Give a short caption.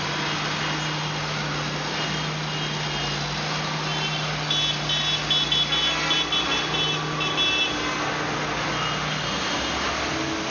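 Street traffic running with a steady low engine hum.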